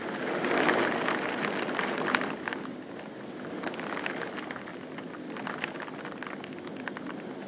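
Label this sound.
rain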